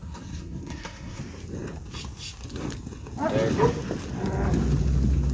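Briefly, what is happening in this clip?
Beef cattle mooing.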